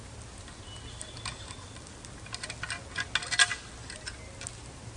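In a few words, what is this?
clicks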